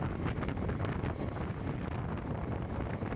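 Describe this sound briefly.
Steady rush of wind on the microphone from the open door of a moving passenger train, mixed with the train's running noise, with faint clicks scattered through it.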